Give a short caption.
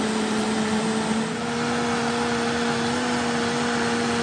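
Birds chirping over a low outdoor hum.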